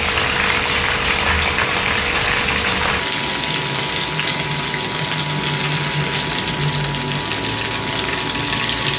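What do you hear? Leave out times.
Battered chicken pieces deep-frying in hot oil: a steady sizzle.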